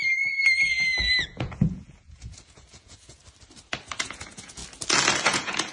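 A person's high-pitched scream, held steady and then cut off about one and a half seconds in, followed by scattered thumps and knocks and a burst of clatter near the end.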